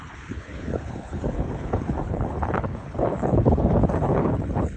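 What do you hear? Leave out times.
Gusty wind buffeting the phone's microphone: a low rumble that swells and drops with each gust.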